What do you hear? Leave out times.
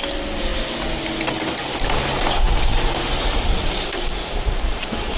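Scattered small clicks and light metallic rattles of fence-post hardware being handled.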